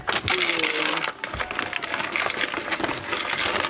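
Dry grain feed and alfalfa pellets rattling and pouring into a bowl as they are scooped and mixed, with the plastic feed bag crinkling: a run of small quick clicks and rustles.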